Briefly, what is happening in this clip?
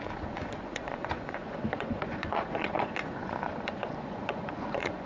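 A kitten's claws scratching and catching on a sisal scratching post.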